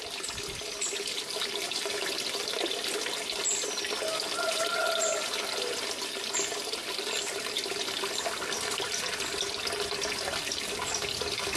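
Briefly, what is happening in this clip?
Steady running water.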